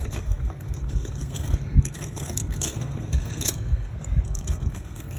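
Irregular crunching and scraping of loose gravel underfoot, with a sharper click about one and a half seconds in, over a steady low rumble of wind on the microphone.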